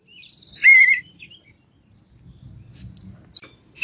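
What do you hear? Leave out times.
Oriental magpie-robin singing: short phrases of rapid, varied whistles and chirps broken by brief pauses.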